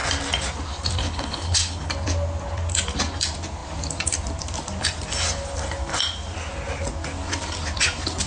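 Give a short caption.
Someone eating braised pork ribs: chewing and mouth smacks with many irregular sharp clicks, and wooden chopsticks clicking against a ceramic bowl now and then.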